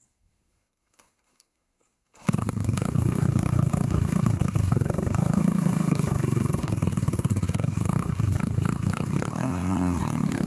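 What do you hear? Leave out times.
Small motorcycle engine.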